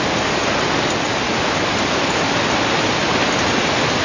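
Steady rushing noise of fast-flowing floodwater, even and unbroken.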